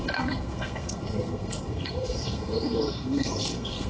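Small birds chirping in a run of short, arching high notes, with a sharp click about a third of a second in.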